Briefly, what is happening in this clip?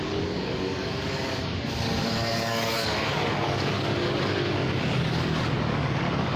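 Steady urban road traffic.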